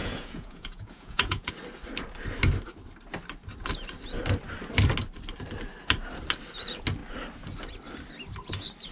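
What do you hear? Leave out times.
Spanner working the lock nut on the damper rod of a 2007 Suzuki GSX-R750 upside-down fork, with irregular metal clicks, taps and scrapes and a few faint squeaks, while the spacer is held down against the fork spring.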